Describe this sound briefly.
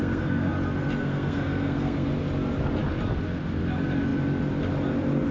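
Outboard motor on a micro skiff running at a steady throttle, with water rushing and spraying along the hull as the boat planes across the flats.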